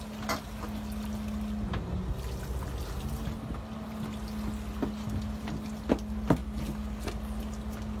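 Fishing boat's engine running steadily with a low hum and rumble, the hum wavering briefly about one and a half seconds in. A few sharp knocks on deck cut through it, two of them close together past the middle.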